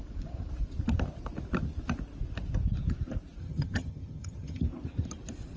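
Irregular small metal clicks and taps of a painted steel ratchet strap buckle being handled and assembled by hand, a pin being fitted through its frame. The loudest click comes about four and a half seconds in.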